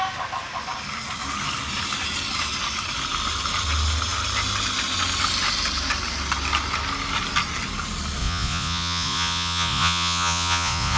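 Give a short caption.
Battery-powered Plarail toy train running on plastic track: a steady buzz of motor and gears with fast clicking of wheels over the track joints. It grows louder and fainter several times as the train comes near and moves away.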